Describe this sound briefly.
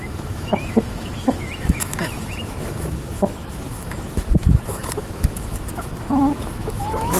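Backyard hens clucking quietly while they feed, short calls scattered through, mixed with many brief clicks and taps.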